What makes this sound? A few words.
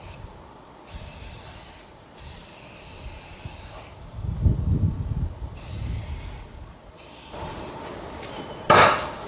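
spray can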